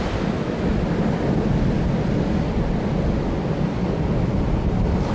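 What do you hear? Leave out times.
Ocean surf breaking on a sandy beach.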